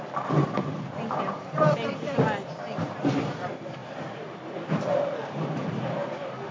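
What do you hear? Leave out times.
Indistinct voices and background chatter, with scattered short knocks.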